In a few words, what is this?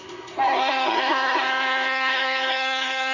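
train horn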